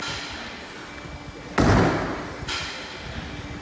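The front door of a 2019 BMW 3 Series saloon being shut, a single loud slam a little under two seconds in.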